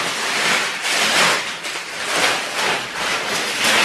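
A shopping bag rustling and crinkling continuously as groceries are rummaged through and pulled out of it, in uneven swells.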